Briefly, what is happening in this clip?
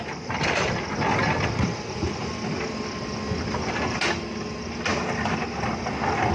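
JCB tracked hydraulic excavator's diesel engine running steadily under load as the bucket digs and shifts earth and rock.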